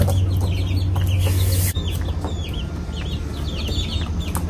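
Young chicks, about four weeks old, peeping: many short, high chirps that dip in pitch, several a second. A brief knock and wing flutter at the start as one chick flaps across the box.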